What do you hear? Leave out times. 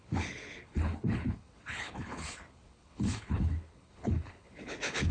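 Two small dogs playing, making short sounds in irregular bursts with brief pauses between them.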